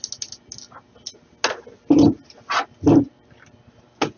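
Handling noise at a desk: a quick run of light clicks in the first second, then a handful of separate dull knocks and bumps, the loudest about two and three seconds in.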